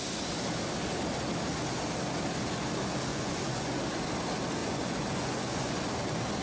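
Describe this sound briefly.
Pocket knife held against a spinning grinding wheel: a steady, bright hiss of the knife on the wheel over the machine's running.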